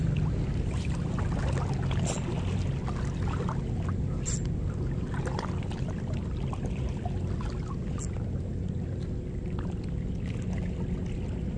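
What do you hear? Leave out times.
Steady low shoreline background: shallow sea water lapping over rocks with a faint distant motor hum.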